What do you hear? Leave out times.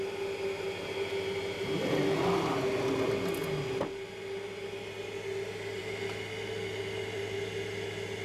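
Steady electric whir of a 3D printer's cooling fans, with a constant mid-pitched tone and a low hum.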